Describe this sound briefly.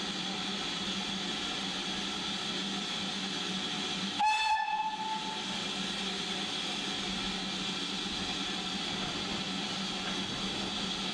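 Steam locomotive standing in a station letting off steam.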